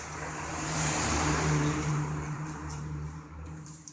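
A vehicle passing by: a low engine hum and rushing noise that swells to a peak about two seconds in, then fades away.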